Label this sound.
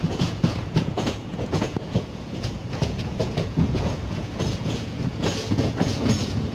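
train wheels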